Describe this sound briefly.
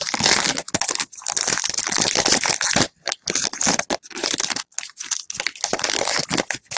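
Foil wrapper of an Upper Deck hockey card pack crinkling and tearing as it is handled and ripped open, in stretches of rustling broken by short pauses.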